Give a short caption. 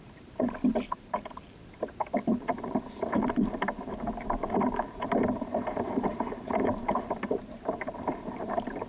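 Choppy water slapping and splashing against the hull of a Hobie fishing kayak, with irregular knocks and sloshes.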